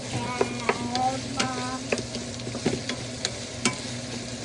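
Chopped onions sizzling in a frying pan as they are stirred with a wooden spatula, its strokes clicking and scraping irregularly against the pan.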